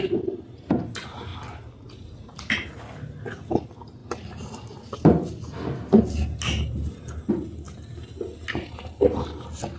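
Close-up eating sounds: bare fingers working sticky oats fufu and dipping it into slimy okra soup, with chewing and swallowing, heard as a string of short, irregular wet clicks.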